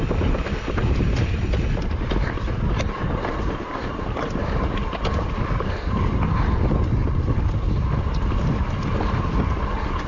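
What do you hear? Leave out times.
Electric mountain bike clattering down a rocky track: tyres running over loose rock and the bike's frame and chain clanging with each jolt, in a constant stream of knocks. Heavy wind rumble on the microphone throughout.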